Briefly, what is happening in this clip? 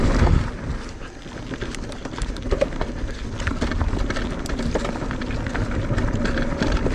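Mountain bike descending a dirt flow trail, heard from a rider-mounted camera: steady wind on the microphone mixed with tyre and trail noise.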